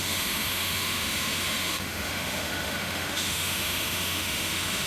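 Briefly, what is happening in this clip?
Drill press motor running with a steady hum while a 6 mm sintered diamond drill bit grinds through wet 8 mm glass, hole after hole.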